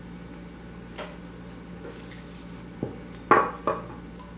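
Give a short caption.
Small hard clicks and clinks of painting tools and bottles handled on a granite worktop.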